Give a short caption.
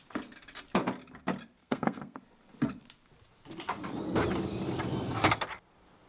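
A series of knocks, bumps and clatter from a classroom door being pushed open and people climbing onto a counter and out through a window.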